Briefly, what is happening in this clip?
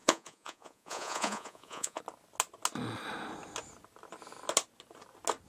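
Clear plastic blister tray clicking and crackling as an action figure is pulled out of it by hand: many sharp clicks, with a couple of longer crinkling stretches.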